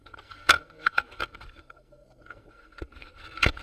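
Handling noise on a body-mounted action camera: rubbing, with several sharp knocks on the housing or mount, the loudest under a second in and again near the end.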